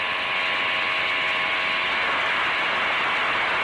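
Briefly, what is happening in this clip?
Zündapp M50 Bergsteiger moped's small two-stroke single-cylinder engine running loud and steady under way.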